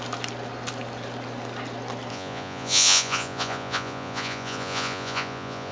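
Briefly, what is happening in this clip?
Basenji licking and smacking at whipped cream, a run of small wet clicks.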